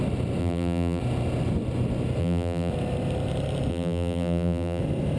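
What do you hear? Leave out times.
Harley-Davidson V-twin motorcycle engine running at road speed, heard from on the bike, with heavy wind rush on the microphone. The engine note rises and eases back several times as the rider accelerates and backs off.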